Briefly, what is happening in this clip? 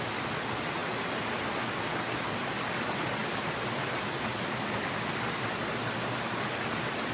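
Steady rushing of a headwater mountain stream.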